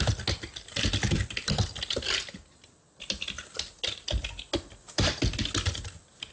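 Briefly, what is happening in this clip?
Computer keyboard being typed on in quick runs of keystrokes.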